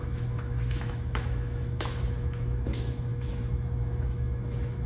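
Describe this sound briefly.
Footsteps of a runner jogging in running shoes on a concrete shop floor: a series of short, soft taps at irregular spacing, over a steady low hum.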